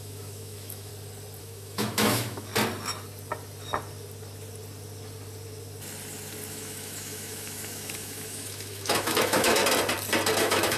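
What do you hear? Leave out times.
Crumbed crayfish pieces deep-frying in hot oil in an electric deep fryer, with a steady sizzle.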